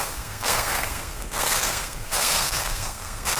Chaumont-Gistoux, Belgique - Dead leaves
Walking in a thick mat of dead leaves in a quiet forest.
Chaumont-Gistoux, Belgium